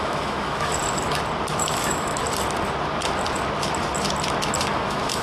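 Tiny round resin diamond-painting drills being poured from a small plastic bag into a plastic storage jar: a light scatter of small clicks and rattles, thickest near the end.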